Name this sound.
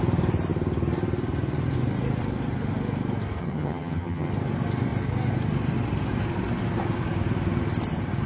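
street ambience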